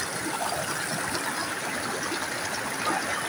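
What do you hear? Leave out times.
Shallow rocky creek flowing steadily over and between stones, an even rushing trickle of water.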